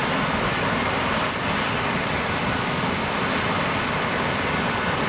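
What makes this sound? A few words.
helicopter engine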